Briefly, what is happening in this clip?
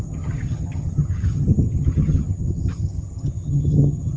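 Footsteps and handling bumps on a handheld camera.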